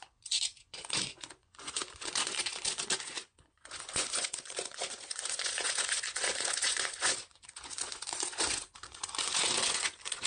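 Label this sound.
plastic wrap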